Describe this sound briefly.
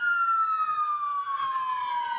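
Sirens of fire engines and ambulances arriving on emergency.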